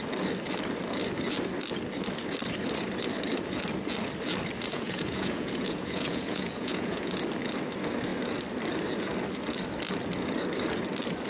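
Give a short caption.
Carrera Hellcat mountain bike ridden over a rough off-road trail: steady tyre noise on the rough surface, with frequent clicks and rattles from the chain and frame over bumps.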